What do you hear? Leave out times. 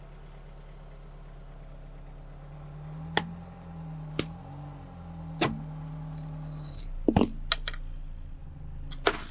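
Car tyre rolling slowly over objects and crushing them one after another.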